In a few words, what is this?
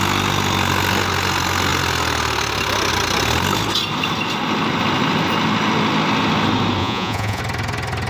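tractor engine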